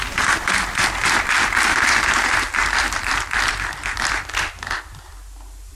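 Audience applauding after a spoken tribute. The clapping dies away about four and a half seconds in.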